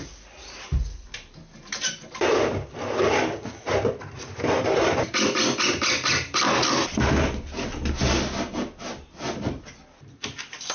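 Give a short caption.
Kitchen cabinet installation work: a string of wooden knocks, scrapes and clatter as cabinet boxes are handled and fastened.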